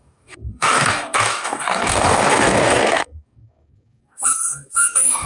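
Small plastic toys being handled: a click, then a couple of seconds of rustling, scraping plastic noise. Near the end comes a quick run of short, high squeaks, each falling in pitch.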